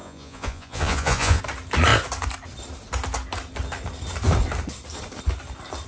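Irregular soft taps, scuffs and clicks of a Shiba Inu's and a kitten's paws on tatami mats as they move about and play, with a couple of heavier thumps.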